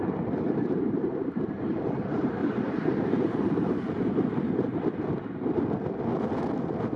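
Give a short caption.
Airbus A320neo jet airliner with CFM LEAP-1A turbofans passing low on final approach: steady jet noise.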